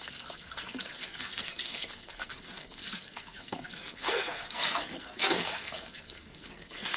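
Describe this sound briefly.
Shallow pond water splashing and trickling in an irregular patter as hands scoop small fish out of a gathered seine net and drop them into plastic basins, with a few louder splashes.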